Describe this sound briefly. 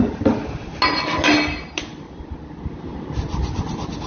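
Hands handling a plastic jar and a handheld inkjet printer on a metal positioning plate.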